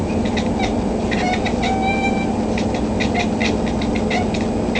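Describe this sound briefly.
Domestic cat chattering and chirping at a hummingbird it is watching: rapid clicking bursts mixed with short, high meows, the excited prey-watching call.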